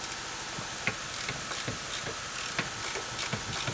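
Ratchet wrench clicking in short, irregular runs of light ticks as it loosens the nuts on top of a pickup's front shock absorber.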